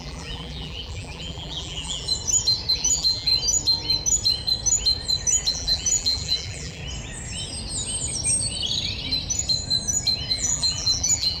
Soundscapes > Nature
Dawn chorus along railway line, great tit (Delamere Forest)
📍 Delamere Forest, England 08.04.2025 6am Recorded using a pair of DPA 4060s on Zoom F6 Birds identified by Merlin: Great Tit, Eurasian Wren, Common Wood Pigeon, Eurasian Blackbird
birdsong, dawn-chorus, nature, spring, forest, birds, field-recording